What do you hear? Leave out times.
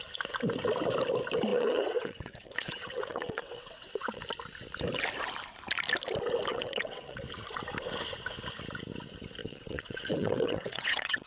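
Pool water churning and sloshing against an action camera's waterproof housing as a swimmer swims with it, heard from inside the sealed housing with the camera mostly underwater.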